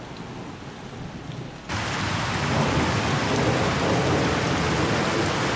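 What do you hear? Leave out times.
Storm wind blowing hard across the microphone.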